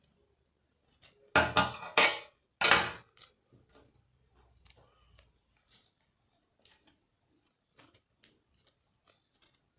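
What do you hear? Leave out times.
Paper being handled and folded by hand: soft, scattered rustling and crinkling.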